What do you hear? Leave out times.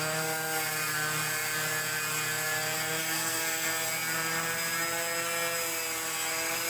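Handheld angle grinder running under load against 5 mm acrylic sheet, a steady whine over a lower grinding tone.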